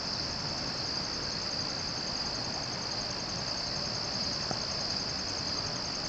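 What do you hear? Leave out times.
Steady high-pitched chorus of crickets, a rapid pulsing trill.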